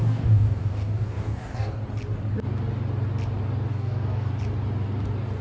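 Steady low mechanical hum, a little louder at the start, with a few faint clicks.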